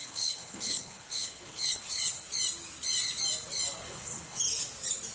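Sun conures screeching: shrill, harsh squawks repeated about two to three times a second, crowding into a quick flurry near the end.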